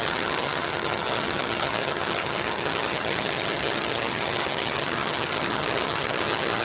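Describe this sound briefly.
Small waterfall and rocky mountain stream.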